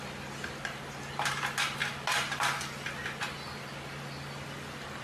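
A spatula scraping and knocking against a metal pan and a plate as stir-fried tofu and vegetables are served out. A few sharp clicks come about one and a half to two and a half seconds in, over a steady low hum.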